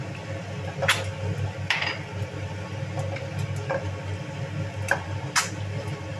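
Quail eggs frying in oil in a nonstick pan, a faint sizzle over a steady low hum. Several sharp clicks from a small ceramic bowl knocking the pan as more eggs are tipped in.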